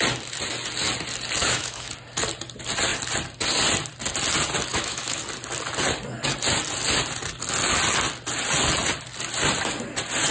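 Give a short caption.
Clear plastic wrapping and bubble wrap being pulled off a new bicycle fork by hand, crinkling and rustling irregularly throughout.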